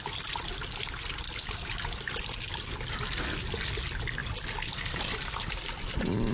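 Spring water trickling steadily out of a rock-and-clay bank and splashing over a hand held in the flow.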